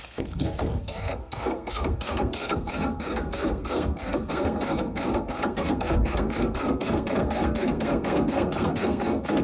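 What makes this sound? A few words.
ratchet wrench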